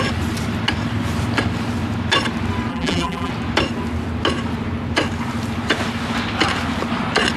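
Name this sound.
pickaxe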